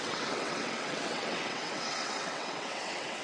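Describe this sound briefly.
EA-18G Growler's twin General Electric F414 turbofan engines running as the jet taxis.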